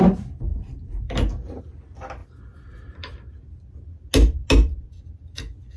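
A small hammer tapping a steel pin punch to drive the ejector roll pin into an AR-10 bolt clamped in a vise. The taps are short and metallic and come at irregular intervals, with the two hardest close together about three-quarters of the way through.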